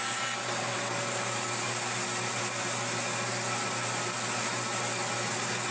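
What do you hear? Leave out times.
A woodworking power tool running steadily, giving a loud, even machine noise with a low motor hum.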